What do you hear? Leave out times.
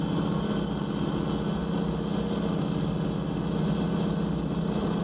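Ride-on lawn mower's small petrol engine running steadily with an even firing pulse while it tows a light aircraft by its nose wheel.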